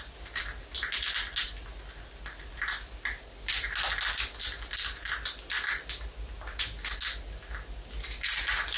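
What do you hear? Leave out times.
Blue Quaker parrots (monk parakeets) crunching corn flakes in their beaks.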